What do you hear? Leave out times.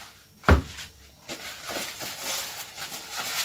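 Paper towel wiping over the roaster's metal casing: a scratchy rubbing that goes on in long stretches, with a few light knocks against the machine.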